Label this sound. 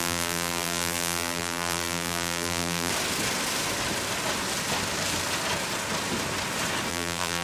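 tractor and baler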